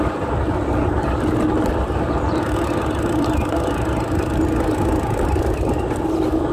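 Wind rushing over the microphone and steady rolling noise from a bicycle being ridden, with a few faint clicks.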